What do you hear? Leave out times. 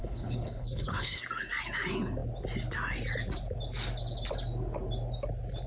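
Baby chicken chicks peeping.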